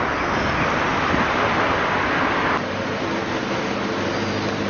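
Road traffic noise: a vehicle passing with a broad hiss. About three seconds in it cuts to a quieter, steady engine hum.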